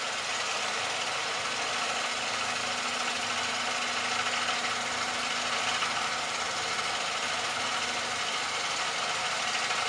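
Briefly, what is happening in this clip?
Vibratory hammer clamped on a 1650 mm steel casing, running steadily as it vibrates the casing down into the ground.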